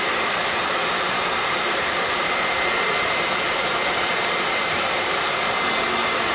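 Handheld hair dryer running steadily as it dries a wet puppy's coat: a rush of air with a faint, steady high whine.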